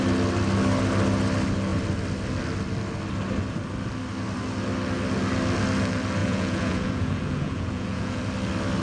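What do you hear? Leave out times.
Homemade single-seat micro helicopter in flight: its engine and rotors running steadily with an even, unbroken drone.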